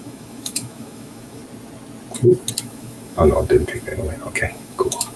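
A few sharp clicks about half a second in, then a louder knock with more clicks near two and a half seconds in, then a short stretch of low, wordless voice sounds mixed with clicks near the end.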